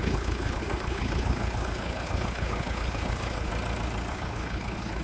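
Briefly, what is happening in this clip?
Komatsu WA100-3E wheel loader's four-cylinder diesel engine idling steadily, heard up close through the open side engine panel.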